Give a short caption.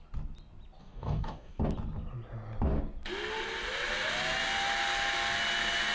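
Cordless drill-driver backing out the screws of a wall switch.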